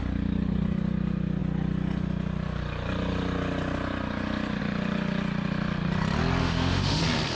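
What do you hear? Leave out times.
Gas-powered string trimmer running and cutting grass, its engine speed rising and falling again and again as the throttle is worked.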